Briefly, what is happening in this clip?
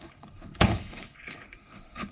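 Plastic pry tool levering a Mercedes GL450's fog-light trim piece out of the front bumper: plastic scraping and creaking, with several sharp snaps as the retaining tabs pop loose.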